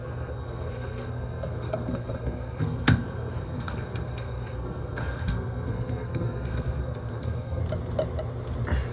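Scattered light clicks and taps of a socket driver turning in a bathtub faucet stem, the loudest knock about two and a half seconds in, over a steady low hum.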